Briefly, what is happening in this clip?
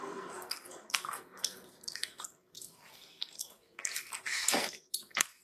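Close-up wet eating sounds: chewing and mouth smacks on a mouthful of rice and potato keema, with fingers squishing rice on the plate.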